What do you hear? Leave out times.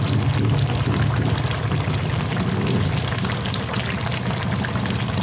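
Chicken adobo sauce simmering in a wok with a steady fine bubbling and crackle over a low, even hum.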